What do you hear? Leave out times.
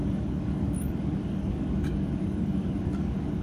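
Cabin noise of a Boeing 737-700 taxiing after landing: its CFM56-7B turbofans idling as a steady hum with a few even low tones.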